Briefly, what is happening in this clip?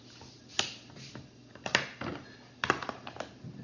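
Small objects being handled on a tabletop: a string of separate sharp clicks and taps.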